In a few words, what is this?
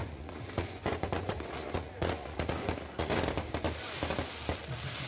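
fireworks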